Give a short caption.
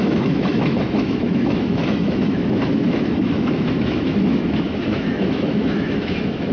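Passenger train running on the rails, a steady rumble and rattle with wheel clicks over the rail joints, as it pulls into a station.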